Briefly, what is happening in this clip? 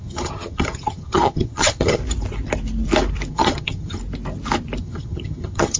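Close-up chewing and crunching of edible Turkestan clay in the mouth: a continuous run of irregular, sharp crunches as the clay is bitten and ground between the teeth.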